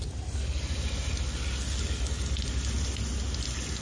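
Garden hose spray nozzle shooting a steady jet of water onto a pumpkin and paver stones, a continuous hiss.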